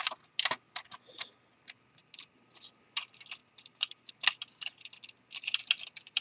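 Plastic Lego pieces clicking as fingers handle them and press them onto a brick-built model: a run of sharp, irregular small clicks, some in quick clusters.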